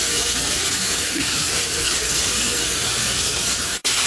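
Bacon strips sizzling in a hot frying pan: a steady hiss with a few faint pops, which drops out for an instant about three and a half seconds in.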